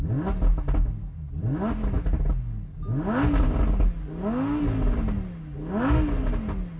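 Lamborghini Huracán EVO's V10 engine revved while parked: five throttle blips about every second and a half, each rising in pitch and dropping back.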